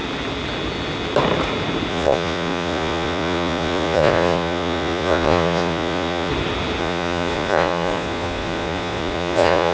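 Small hand carving tool cutting into a wooden netsuke figure: six sharp clicks of the blade, irregularly spaced a second or two apart, over a steady hiss.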